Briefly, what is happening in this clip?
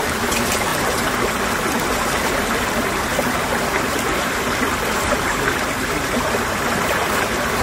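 Steady rush of flowing water.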